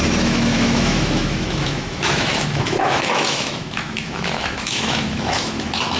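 Plastic bubble wrap and packaging rustling and crinkling, with light knocks of boxed parts and bottles being shifted about in a cardboard carton.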